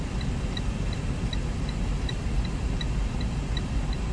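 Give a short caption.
Low steady rumble of a loaded semi truck's diesel engine and road noise heard inside the cab.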